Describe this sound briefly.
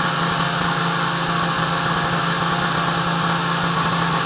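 Pressure washer engine running steadily under the hiss of the high-pressure water spray on concrete.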